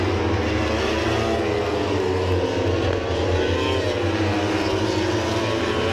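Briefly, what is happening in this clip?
MotoGP race bikes' 1000 cc four-stroke engines running at racing speed around the circuit, their pitch rising and falling as they pass.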